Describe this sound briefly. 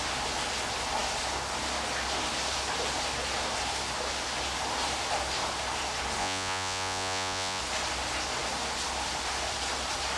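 Waterfall running: a steady, even rush of falling water with no breaks.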